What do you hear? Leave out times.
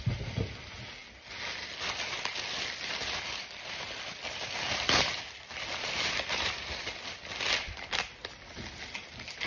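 Clear plastic packaging bags rustling and crinkling as they are handled and pulled apart, with sharp crackles now and then.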